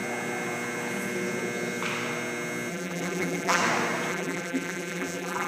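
Steady electrical hum made of several even tones, with a brief scuff about two-thirds of the way through.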